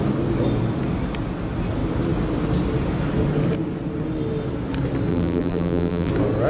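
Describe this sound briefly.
Indistinct voices over steady traffic noise.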